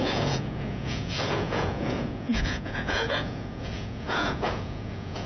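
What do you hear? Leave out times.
A woman crying quietly: several short, shaky sobbing breaths and sniffles.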